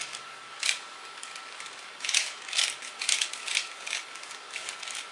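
Rubik's Cube (3x3) layers being turned by hand: quick runs of sharp plastic clicks and clacks, in short bursts with pauses between them and the busiest run in the middle.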